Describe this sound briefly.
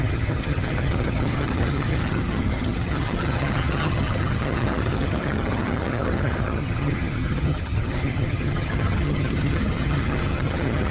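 Mountain bike descending fast on a dry dirt trail: knobby tyres rolling over dirt and the bike rattling over bumps, under heavy wind rumble on the microphone.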